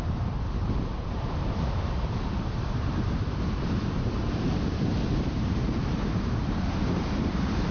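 Steady wind buffeting a camera microphone on a vehicle moving along a road, a dense rumble with no distinct engine note.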